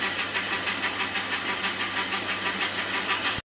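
Metal lathe running while its cutting tool turns down a bearing bush: a steady motor hum under a hiss with a fast, even pulse, which stops abruptly about three and a half seconds in.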